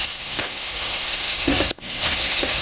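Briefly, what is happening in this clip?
Vegetable filling sizzling in a hot nonstick pan, with soy sauce just added, as it is stir-fried with a slotted spatula; a few light scrapes and taps of the spatula against the pan come through the steady sizzle.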